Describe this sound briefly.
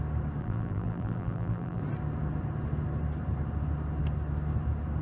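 Airbus A320 cabin noise in cruise: the steady deep roar of the engines and airflow, with a few faint ticks.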